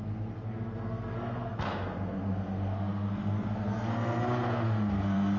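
Rally car's turbocharged engine approaching and growing steadily louder, its revs rising and falling with gear changes in the last couple of seconds. A single sharp crack about one and a half seconds in.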